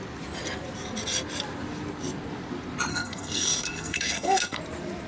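Scattered light clinks and scrapes of metal kitchenware, busier a little past halfway.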